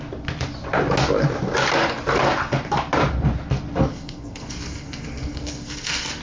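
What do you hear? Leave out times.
Foil-wrapped Panini Titanium hockey card packs and their box handled by hand.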